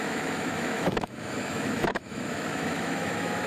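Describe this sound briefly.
Small electric motor of a WLtoys K989 RC car whining as it drives, its pitch rising and falling with speed, over a steady rush of drivetrain and tyre noise on concrete, picked up by a camera mounted on the car. The sound drops out briefly several times.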